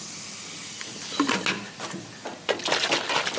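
Hard plastic water bottle knocked twice, then a stretch of crackling fizz and splatter as baking soda and vinegar foam spills out of it, ending in a dull thump.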